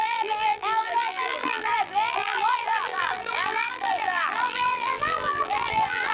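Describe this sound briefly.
A crowd of children shouting and talking over one another, many high voices at once.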